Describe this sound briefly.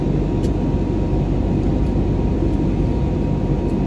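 Steady roar of an airliner cabin in flight: engine and airflow noise with a faint steady hum running through it.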